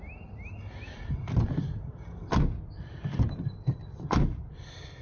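A Jeep Commander's freshly swapped rear door being shut and latched: three sharp thunks over about three seconds, the loudest about two and a half seconds in, with lighter clicks between them.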